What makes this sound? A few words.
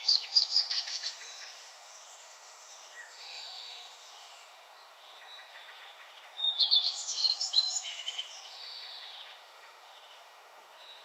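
bird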